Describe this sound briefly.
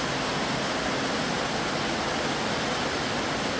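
Heavy rain pouring down steadily, heard from under a corrugated metal porch roof.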